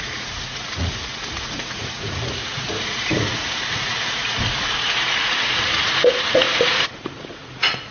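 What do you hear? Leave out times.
Food sizzling in a hot frying pan.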